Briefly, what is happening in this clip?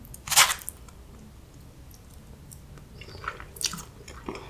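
Close-miked eating sounds.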